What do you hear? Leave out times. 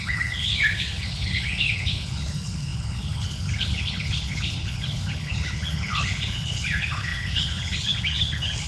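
Birds chirping and calling in the forest canopy: many short, quick notes overlapping throughout, over a faint steady high insect-like tone and an even low rumble.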